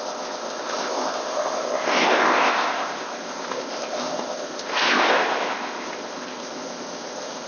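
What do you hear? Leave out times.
Small waves washing and splashing onto a stony shore.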